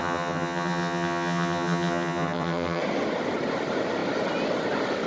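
Ocean surf washing onto a sandy beach: a steady, even rush of breaking waves.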